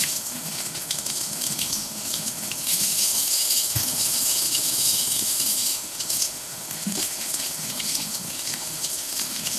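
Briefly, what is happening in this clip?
Kitchen faucet running into a sink while hands rinse thin slices of beef short rib in the stream, washing out bone fragments, with water splashing on the meat and the basin.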